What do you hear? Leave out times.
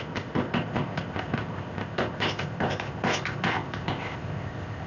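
Metal spatulas chopping and scraping ice cream mixture on the steel surface of a rolled-ice-cream cold plate.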